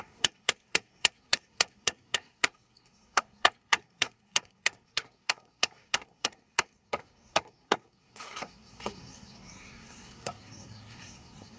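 A hammer driving nails through a reclaimed pallet-wood plank, a fast steady run of sharp strikes about four a second. There is a short pause near the third second, then a second run that stops about eight seconds in, followed by a couple of lone knocks.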